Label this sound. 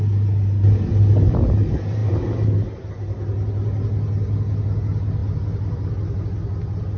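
pickup engine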